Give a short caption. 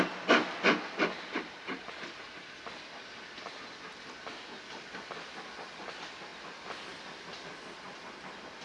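GWR Hall class 4-6-0 steam locomotive 6960 working a train.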